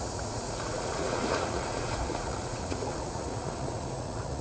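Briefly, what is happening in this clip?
Steady low background hiss of outdoor ambience with a few faint ticks and no distinct event.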